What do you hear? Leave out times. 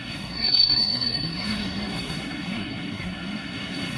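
Eas-u open-top freight wagons rolling past, a steady rumble of steel wheels on rail with faint ringing tones.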